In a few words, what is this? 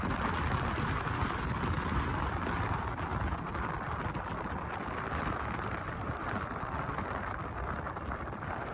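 wind and traffic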